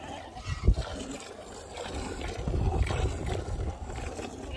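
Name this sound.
goat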